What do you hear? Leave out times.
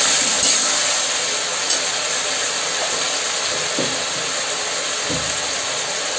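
Sliced onions and tomatoes sizzling in mustard oil in a metal kadai while a flat metal spatula stirs and scrapes against the pan.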